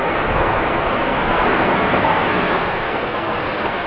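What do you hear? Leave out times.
Jet airliner's engines running loud and steady: a broad rushing noise with a faint whine held under it.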